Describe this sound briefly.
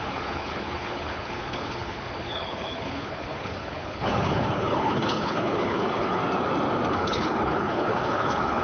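Munich low-floor electric trams, including a Type R2.2, running past and pulling in on street track, with the whine of their electric drives and wheel noise on the rails, over city road traffic.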